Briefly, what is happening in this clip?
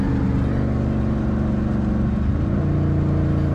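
Car engine heard from inside the cabin, running loud and steady.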